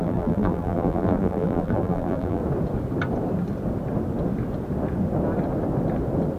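Steady low wind rumble buffeting the camera microphone while riding a fat-tyre bicycle along a paved road, mixed with tyre noise and a few faint clicks.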